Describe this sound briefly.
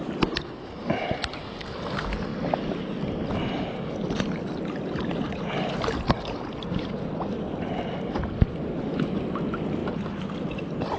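Seawater washing and sloshing at the shoreline in uneven surges, with scattered sharp clicks and knocks.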